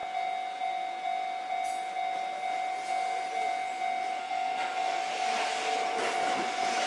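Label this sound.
train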